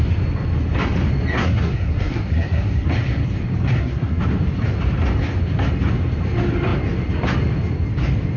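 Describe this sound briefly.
Freight train of covered phosphate hopper wagons rolling past at close range: a steady rumble with the wheels clacking irregularly over the rail joints.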